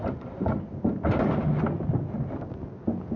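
Irregular knocks, thuds and scrapes of pipework and fittings being handled and tightened at a small electric water pump, with one louder knock about one and a half seconds in. The pump itself is not yet running.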